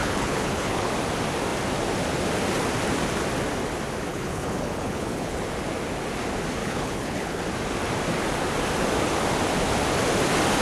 Casitas, Veracruz - Waves in the sea in the Gulf of Mexico
At 5m into the sea, close recording of the waves (at 1,5m from the water aprox).
Recorded on the beach of Casitas in the state of Veracruz, in front of the hotel Coco Loco.
Sound recording done during a residency at Casa Proal (San Rafael, Veracruz).
Recorded by an ORTF Setup Schoeps CCM4x2 in a Cinela Windscreen
Recorder Sound Devices 833
Sound Ref: MX-200203
GPS: 20.267035, -96.808354